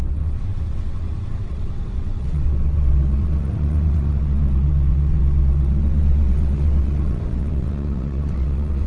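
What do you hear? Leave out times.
Diesel engine and drivetrain of an ADL Enviro 400 double-decker bus, heard from inside the passenger saloon.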